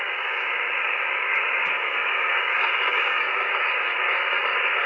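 Steady hiss of band noise from an Icom IC-706MKII transceiver receiving on the 2 m band in upper sideband, with no station coming through. The hiss is muffled, its top end cut off by the sideband filter.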